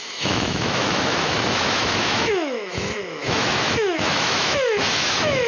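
Compressed air from a scuba tank hissing in bursts through a pneumatic angle grinder's air motor. The grinder runs up on the air, and each time the flow breaks its whine falls in pitch as the disc spins down, with a longer coast-down near the end.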